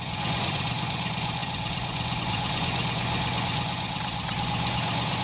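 Tow truck engine idling steadily, coming in abruptly just after the start.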